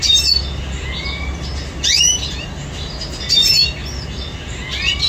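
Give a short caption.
Caged red siskins calling.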